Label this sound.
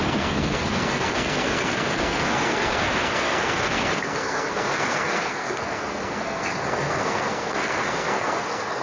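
ocean waves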